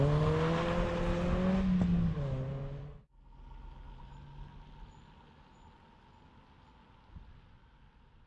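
Ford Focus four-cylinder engine revving hard as the car accelerates away, pitch climbing and then dropping at a gear change about one and a half seconds in. After a sudden cut about two and a half seconds in comes a much fainter, steady hum of a car driving away, fading out.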